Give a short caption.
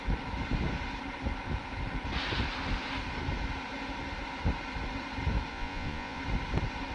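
Launch-pad ambience around a Falcon 9 during propellant loading: low, uneven wind rumble on the microphone under a steady hum.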